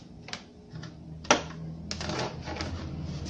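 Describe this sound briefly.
Irregular clicks and knocks from a CRT television's plastic cabinet and tools being handled on a workbench, over a faint low hum.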